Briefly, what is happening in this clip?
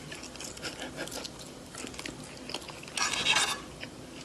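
Small clicks and light crunching of a cat biting food off a fork, over a steady room hum.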